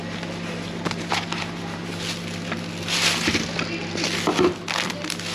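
Thin plastic carrier bag rustling and crinkling as it is opened and filled. It comes in several bursts from about two and a half seconds in, with a couple of light knocks, over a steady low hum.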